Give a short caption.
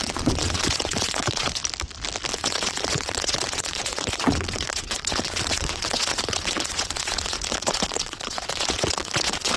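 A dense, crackling patter of falling snow hitting the microphone, with several low, heavy thuds of firewood rounds being set into a pickup's bed.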